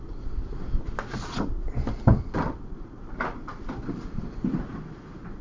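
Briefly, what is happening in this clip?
A cardboard trading-card hobby box being handled on a table, with irregular knocks, scrapes and rustles as the box and its lid are slid and turned.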